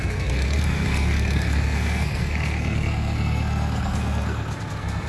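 Diesel engine of an Escorts Hydra pick-and-carry crane driving past close by: a steady low rumble that eases a little near the end.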